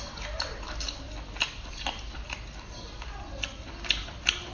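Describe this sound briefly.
Chewing, with scattered short, sharp clicks and cracks of Boston lobster shell as the meat is pulled apart by hand.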